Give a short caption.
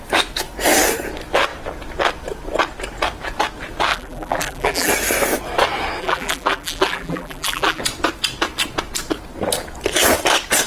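Close-miked eating of enoki mushrooms in spicy broth: a steady stream of wet chewing and mouth clicks.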